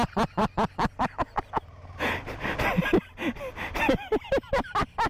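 A man laughing in quick, breathy bursts, about six a second at first and then looser, over a steady low rumble.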